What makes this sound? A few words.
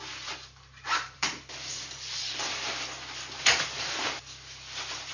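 coat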